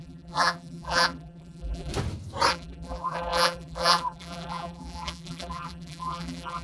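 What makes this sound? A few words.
muscovy duck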